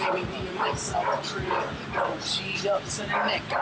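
Pit bull dogs barking over and over in short, irregular bursts, with voices in the background.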